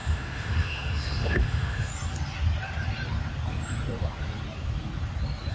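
Outdoor ambience: short high-pitched chirps repeating about one and a half times a second over a low steady rumble, with one sharp click about one and a half seconds in.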